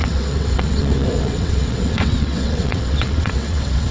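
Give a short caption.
Outdoor background with a steady low rumble.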